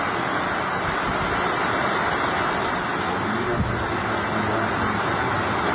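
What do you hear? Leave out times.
Heavy tropical rain with strong gusting wind: a steady, loud rush of rain and wind through the trees that swells and eases slightly.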